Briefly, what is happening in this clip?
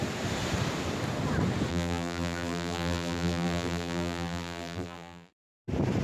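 Steady wash of sea surf breaking on a sandy beach, mixed with wind on the microphone.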